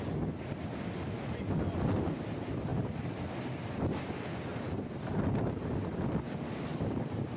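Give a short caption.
Tornado winds rushing loudly and steadily past a phone's microphone, with heavier gusts surging now and then.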